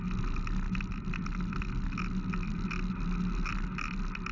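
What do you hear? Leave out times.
Steady wind and road rumble picked up by a handlebar-mounted camera on a Fuji Newest 3.0 road bike riding along a paved street.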